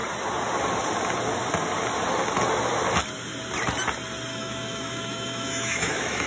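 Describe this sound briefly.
Vacuum cleaner running through a hose and crevice tool, sucking up sequins, confetti, beads and fluff, with scattered clicks and rattles of debris going up the hose.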